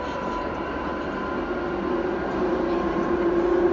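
London Underground Jubilee line train running through a tunnel, heard from inside the carriage: a steady rumble and rush of wheels and motors, with a hum that grows louder about halfway through.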